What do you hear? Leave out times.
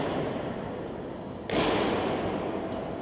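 Soldiers' boots striking a stone floor in unison in a slow ceremonial march step.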